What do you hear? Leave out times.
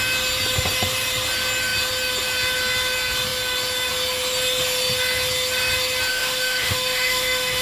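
Andeman LT-106C cordless handheld car vacuum running with a steady whine, its motor just reaching full speed as the sound begins. Its nozzle is drawn over a dirty carpet floor mat, sucking up the dirt.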